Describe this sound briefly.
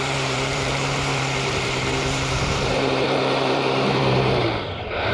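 Husqvarna 325iLK battery string trimmer with .080 square line edging turf along concrete: a steady motor whine under the hiss of the line cutting the grass edge.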